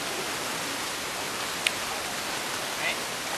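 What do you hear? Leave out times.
A steady rush of water.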